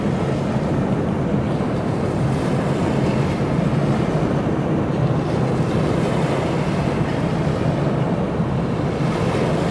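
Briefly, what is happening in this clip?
Wind buffeting the microphone and small waves lapping on a gravel shore, over a constant low rumble.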